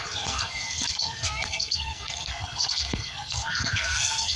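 Small birds chirping in short, repeated high calls, with a brief trill a little before the end, over scattered sharp clicks.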